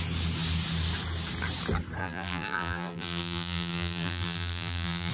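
Aerosol can of PJ1 foam air filter oil spraying onto a foam dirt-bike air filter: a steady hiss for about two seconds, a short break with a few clicks, then a second hiss of about two and a half seconds.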